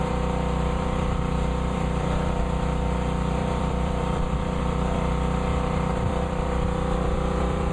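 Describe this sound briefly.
An engine running steadily at a constant speed, a low hum that holds its pitch throughout.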